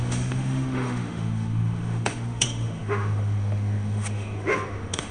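A dog barking a few short times over a steady low hum, with a few sharp clicks in between.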